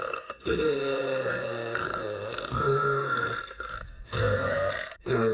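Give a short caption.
A young woman burping: a run of long, loud, drawn-out belches with wavering pitch, one after another with only brief breaks between them.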